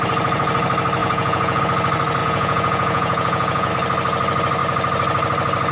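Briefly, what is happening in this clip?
Small engine of a motorized outrigger boat running steadily under way: an even drone with a steady high-pitched whine over it.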